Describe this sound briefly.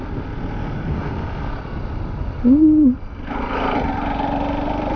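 Bajaj Pulsar RS200 single-cylinder engine running under way, its pitch rising and falling with throttle and gear changes on an uphill climb, with wind and road noise.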